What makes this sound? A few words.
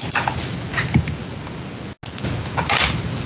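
keyboard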